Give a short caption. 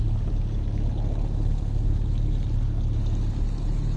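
A vehicle engine idling steadily, a low constant hum with an even hiss over it.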